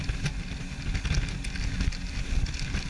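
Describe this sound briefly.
Wind buffeting the GoPro microphone on a speeding rigid inflatable speedboat, an uneven low rumble, over the steady hum of the boat's engine and the rush of water past the hull.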